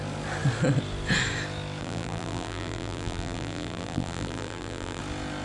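Carpet-washing wet vacuum (spray-extraction machine) running with a steady motor hum as its wand is drawn across carpet, washing it and sucking up the water. A few brief louder sounds come about a second in.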